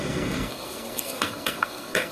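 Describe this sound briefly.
Kitchen utensils clinking and tapping: a series of sharp clicks.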